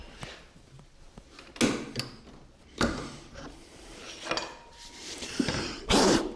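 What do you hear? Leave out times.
Irregular knocks and clatters of hand tools and a wooden block being handled and set down on a wooden workbench. A couple of them have a short metallic ring, and the loudest comes late on.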